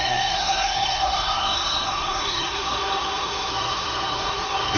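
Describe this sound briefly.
Peerless VB-1820XL vertical band saw running with a steady whine of several fixed tones.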